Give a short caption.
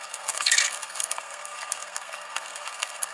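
Handling sounds of a laser-cut wood notebook cover being fitted onto a notebook.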